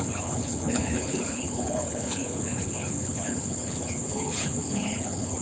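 Steady high-pitched chorus of night insects, with a few faint clicks and knocks of ingredients being handled in a wok.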